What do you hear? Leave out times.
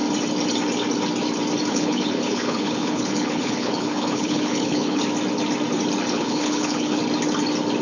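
Small aquarium's water running steadily, a continuous trickling and dripping with a steady low hum underneath, as from a tank filter returning water.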